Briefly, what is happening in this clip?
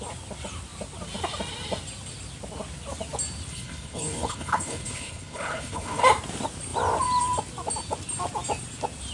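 Free-range chickens clucking as they forage.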